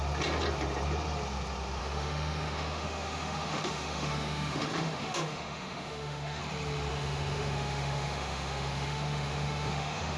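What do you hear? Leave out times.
Diesel engine of a Caterpillar E120 hydraulic excavator running steadily under load as it digs and dumps sand into a dump truck.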